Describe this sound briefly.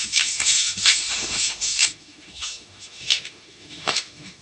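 Paper pages of a model-kit instruction booklet being turned and handled.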